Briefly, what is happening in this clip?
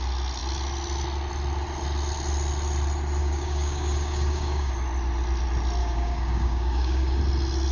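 Diesel engine of heavy road-construction machinery running steadily with a deep hum, growing gradually louder.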